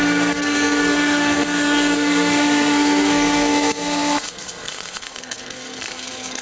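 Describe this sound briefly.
Panasonic robotic arc welder laying a weld bead on a steel excavator arm: a steady crackling, hissing arc with a steady buzzing tone underneath.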